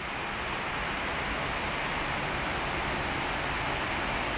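Heavy rain falling steadily, an even dense hiss with no breaks.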